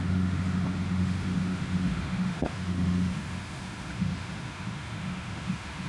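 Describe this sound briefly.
Rice combine harvester's engine running steadily at a distance.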